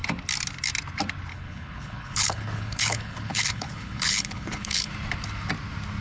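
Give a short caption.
Hand ratchet clicking in short irregular runs as a small nut is run down by hand, with brief pauses between strokes.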